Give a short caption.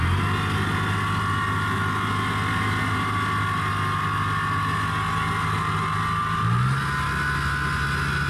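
Engine of a tracked rice-transport carrier loaded with rice sacks, running steadily as the machine drives along.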